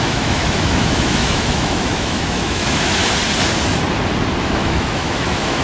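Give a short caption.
Ocean surf breaking against a rocky shoreline: a continuous rush of water with several louder surges as waves hit the rocks and throw up spray.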